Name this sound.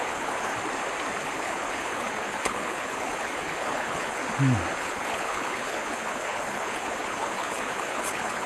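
stream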